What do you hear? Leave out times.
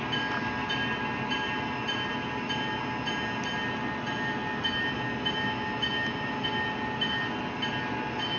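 Model train running on its track: the Alco diesel locomotive's MTH Proto-Sound 2 engine sound over the hum of the motors and wheels, with a regular ticking.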